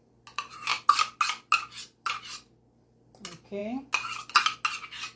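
Quick metallic clinks and scrapes as thick coconut cream is scraped and knocked out of a stainless-steel measuring cup into a glass mixing bowl. There are two runs of sharp clicks with a short pause between them.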